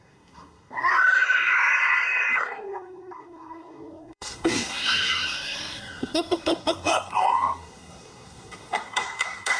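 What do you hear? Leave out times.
A cat yowling in two long drawn-out calls that rise and fall in pitch.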